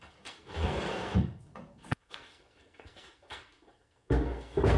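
Plywood cabinet frames and a miter saw being shifted on a plywood countertop: a sliding scrape about a second in that ends in a knock, a sharp click a moment later, then two heavier thumps near the end.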